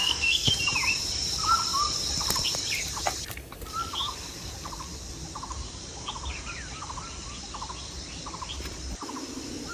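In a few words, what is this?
birds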